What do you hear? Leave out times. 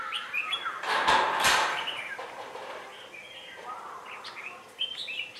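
Small songbirds chirping and calling in short bursts.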